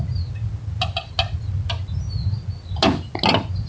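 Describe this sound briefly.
Scattered light clicks and taps of the small metal tensegrity table being handled while foot pads are fitted into its plate.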